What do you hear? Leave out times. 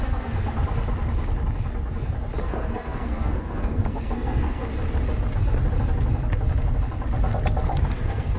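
Santa Cruz Bronson mountain bike rolling down a rocky dirt trail: steady, rumbling wind buffeting on the bike-mounted camera's microphone, with tyre noise and rattling from the bike over the rough ground.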